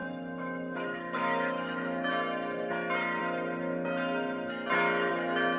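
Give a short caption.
Church bells ringing.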